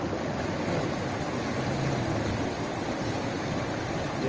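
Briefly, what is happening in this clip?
A fast-flowing river running steadily, a constant rush of water with no separate events.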